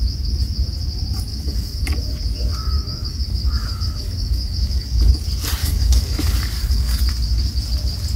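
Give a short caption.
A steady high-pitched chorus of insects chirring in the forest, with a low rumble underneath.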